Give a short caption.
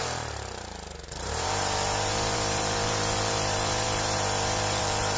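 Predator small single-cylinder overhead-valve engine, running with no head gasket and so on raised compression, being started with a cordless drill spinning the flywheel nut.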